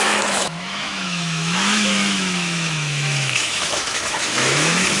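Suzuki Jimny's 1.5-litre four-cylinder petrol engine revving hard under off-road load. The pitch holds steady at first, then rises and falls several times, sinks low a little past the middle and climbs again near the end.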